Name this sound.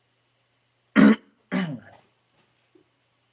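throat clearing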